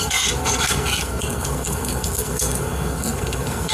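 Metal spoon scraping against a bowl in a few short strokes, most of them in the first second and one more near the end.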